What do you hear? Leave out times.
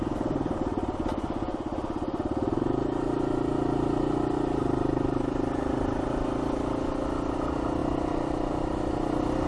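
2008 Yamaha XT250's single-cylinder four-stroke engine under way on the road.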